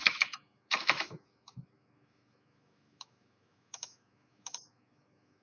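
Typing on a computer keyboard in two quick bursts, followed by a few single clicks about a second apart.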